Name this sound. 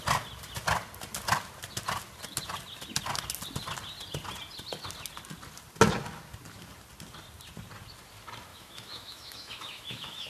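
horse hooves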